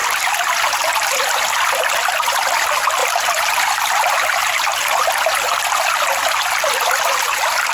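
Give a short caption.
Steady rushing of a flowing stream over stones.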